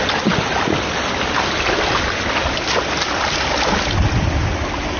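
Steady rush of water pouring over rocks into a shallow muddy pool, with many small splashes and slaps as hands and catfish stir the water.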